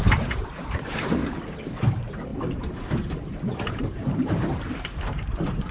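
Gusty wind buffeting the microphone on a small boat on open sea, with irregular knocks and water slaps throughout.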